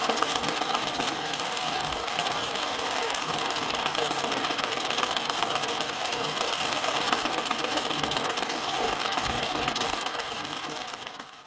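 Reads 1209 electric zigzag sewing machine running steadily, its needle making a fast, even run of strokes through a 3.5 mm thick leather belt. The sound fades out near the end.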